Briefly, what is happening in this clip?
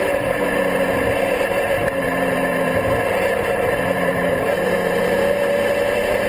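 Onboard sound of a sport motorcycle's engine at speed on a race track, its pitch rising and falling as the rider accelerates and eases off through the corners, with a steady rush of wind over the camera.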